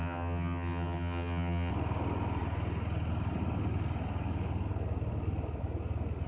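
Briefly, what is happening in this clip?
Steady riding noise of a motorcycle underway, heard from the rider's seat: a constant low rumble with an even hiss over it.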